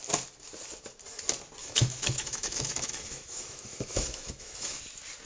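Packing foam and cardboard being handled and pulled from a shipping box: irregular rustling, scraping and knocks, the loudest knock about one and a half seconds in.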